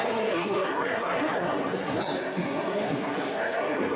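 Crowd of voices talking and calling in a large sports hall, echoing, with a few short thumps.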